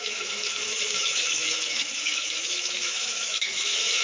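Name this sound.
sizzling food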